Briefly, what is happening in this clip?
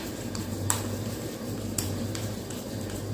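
Lightly oiled palms rubbing together, giving faint sticky clicks and smacks, over a low steady hum.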